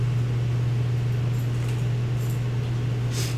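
Steady low electrical hum over faint room noise, with a few faint, brief high ticks.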